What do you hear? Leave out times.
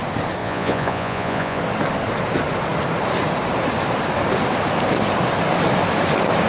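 A rocky creek rushing over stones, a steady noise that grows louder as the walker comes down to the bank.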